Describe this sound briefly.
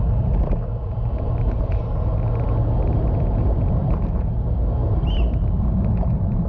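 Steady low rumble of wind buffeting the microphone of a camera riding on a moving bicycle, mixed with tyre noise on the road.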